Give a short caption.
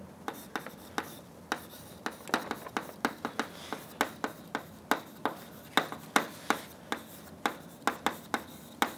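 Chalk writing on a blackboard.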